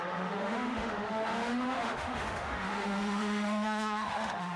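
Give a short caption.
Toyota Yaris WRC rally car's turbocharged 1.6-litre four-cylinder engine at full throttle.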